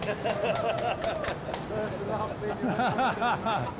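Men laughing heartily, with a quick run of 'ha-ha' bursts in the last second and a half, after a few sharp hand claps near the start.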